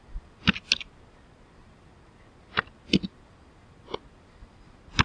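Computer keyboard keys pressed one at a time in slow, irregular typing: about ten separate key clicks, with a pause of nearly two seconds after the first few.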